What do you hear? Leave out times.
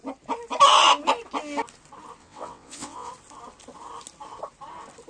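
Hens clucking as they peck at greens on the ground, with many short sharp taps.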